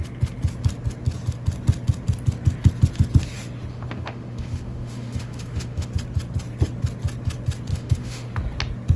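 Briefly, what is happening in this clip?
Foam ink-blending tool dabbing and rubbing distress ink onto paper through a stencil.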